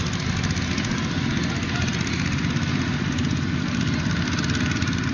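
Single-cylinder diesel engine of a two-wheel walking tractor running steadily as it pulls a loaded trailer.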